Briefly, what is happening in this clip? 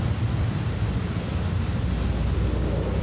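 Steady outdoor background of low rumble and hiss.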